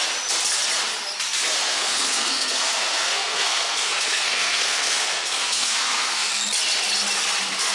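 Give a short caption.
Radio-controlled stock cars racing round an indoor oval: a continuous, loud whir of small motors and tyres on the track.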